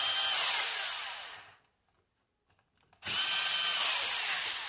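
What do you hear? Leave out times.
A power tool runs in four bursts.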